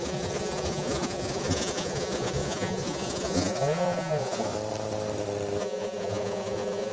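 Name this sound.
motorcycle engine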